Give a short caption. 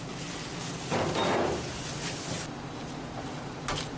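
Food-preparation sounds in a pizza kitchen: scattered clicks and knocks of utensils and dishes over a steady low hum.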